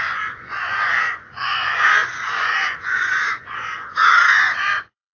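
Crow cawing: a run of about seven harsh caws in quick succession, stopping about four and a half seconds in.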